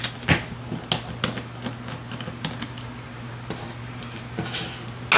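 Scattered light clicks and taps from hands handling a MacBook Pro Retina display assembly, with the sharpest click just after five seconds in, over a faint steady low hum.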